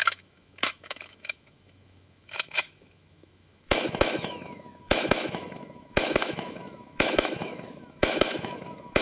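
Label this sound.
rifle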